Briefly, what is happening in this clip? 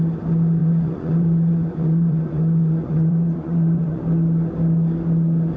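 Let L-410 Turbolet's twin turboprops heard inside the cockpit: a loud, deep, steady propeller drone over engine and airflow noise.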